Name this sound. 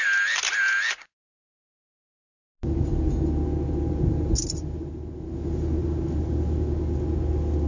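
car interior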